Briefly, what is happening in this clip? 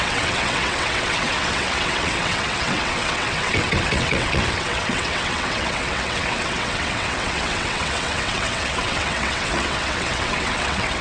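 Battered chicken thigh pieces deep-frying in a large wok of hot oil: a steady, dense sizzle.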